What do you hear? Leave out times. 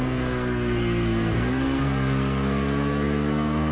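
1999 Suzuki SV650S's V-twin through an Akrapovic full exhaust, pulling hard through the gears.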